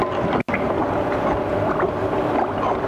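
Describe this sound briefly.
Steel brewery fittings being scrubbed with a brush and swished by hand in a plastic tub of peracetic acid cleaning solution: water sloshing and splashing with scattered light knocks, over a steady machine hum.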